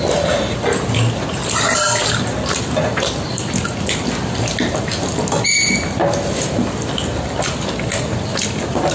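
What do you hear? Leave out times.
Fingers squishing and mixing rice with curry on a steel plate: soft wet clicks and squelches.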